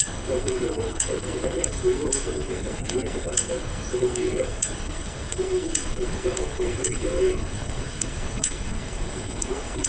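Small plastic buttons on a budget action camera clicking as its on-screen menu is stepped through: single sharp clicks about once a second, unevenly spaced.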